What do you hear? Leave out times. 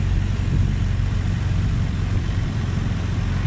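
Longtail boat engine running steadily under way, a loud, even low drone with no change in pace.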